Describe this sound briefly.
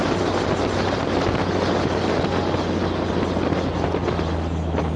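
Polaris Slingshot driving, its engine a low hum under a dense, irregular crackle of sharp pops and clicks.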